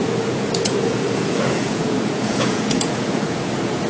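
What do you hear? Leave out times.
Computer mouse clicking: three quick double-clicks spread out.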